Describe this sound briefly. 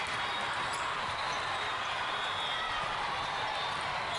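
Busy din of a large tournament hall during volleyball play: many voices chattering and calling, with sharp slaps of volleyballs being hit and bouncing on the floor.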